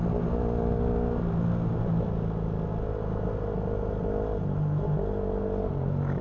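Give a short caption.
Motorcycle engine heard from the rider's seat, its revs rising and falling through the gears.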